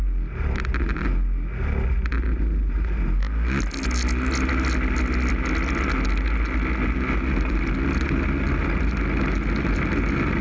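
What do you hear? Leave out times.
Snowmobile engine pulling away and running at steady speed over bare lake ice.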